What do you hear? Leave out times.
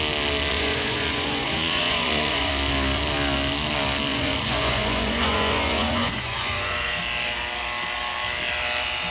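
Ingco 20V cordless oscillating multi-tool cutting into a durian's husk. Its motor note dips and recovers again and again as the blade bites into the rind, over a steady high whine.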